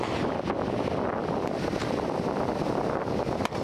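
Aerial fireworks bursting with a few sharp pops, the last one louder near the end, over steady heavy wind noise on the microphone.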